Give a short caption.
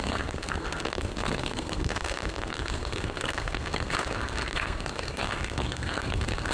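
Light rain pattering, a dense irregular crackle of drops, with occasional low rumbles.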